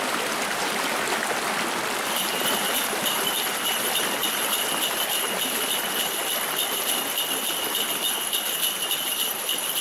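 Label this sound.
running water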